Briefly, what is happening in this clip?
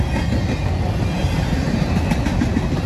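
Double-stack intermodal container cars of a freight train rolling past close by.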